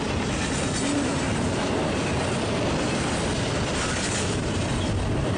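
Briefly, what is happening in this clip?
Double-stack intermodal well cars of a freight train rolling past. Their steel wheels on the rails make a steady, loud rolling noise.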